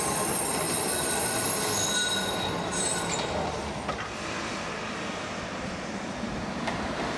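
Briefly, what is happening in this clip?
Milan street trams running on city tracks.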